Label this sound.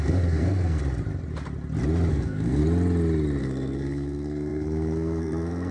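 motorcycle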